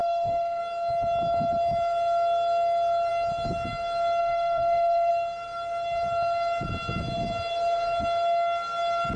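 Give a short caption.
Outdoor civil-defense warning siren sounding one steady, unchanging pitch under an approaching supercell, the typical tornado warning, with irregular low rushes of noise underneath.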